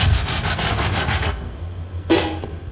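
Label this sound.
sandpaper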